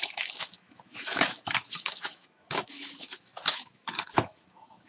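Foil wrapper of a Bowman Chrome baseball card pack being torn open and crinkled in the hands, in irregular bursts of crackling with small clicks between.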